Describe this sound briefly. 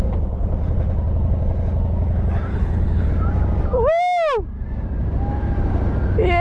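Harley-Davidson Street Bob 114's Milwaukee-Eight V-twin engine running steadily as the motorcycle is ridden.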